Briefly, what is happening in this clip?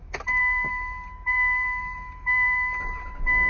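Keys rattling and clicking.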